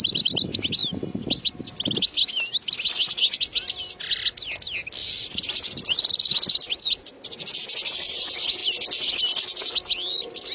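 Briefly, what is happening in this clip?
European goldfinch singing.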